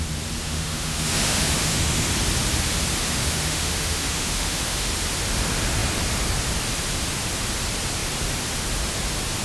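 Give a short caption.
Large ocean waves breaking.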